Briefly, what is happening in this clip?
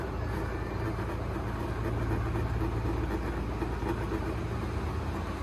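Homemade 12 V to 220 V inverter humming steadily as it powers lit bulbs, a low mains-type buzz with a noisy edge.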